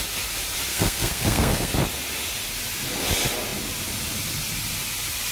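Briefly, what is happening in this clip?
Compressed-air spray gun hissing steadily as it sprays glue onto rebonded foam.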